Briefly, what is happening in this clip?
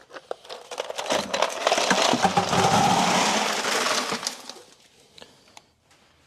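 Ice cubes poured from a plastic ice-maker bin into a plastic bucket.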